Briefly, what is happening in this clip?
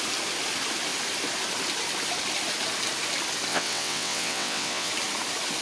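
Steady rush of running water from a jungle stream.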